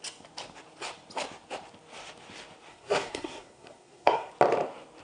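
Knife slicing through packing tape on a cardboard box, with cardboard being handled: a series of short scraping, crackling strokes, the loudest pair near the end.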